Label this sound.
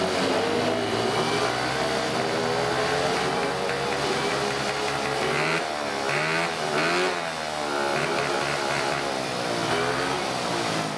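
scooter engine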